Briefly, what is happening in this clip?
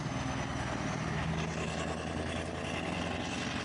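Scania R500 truck's V8 diesel engine running under way.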